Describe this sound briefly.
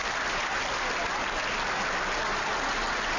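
Loud audience applause, a dense, steady clapping from a full hall.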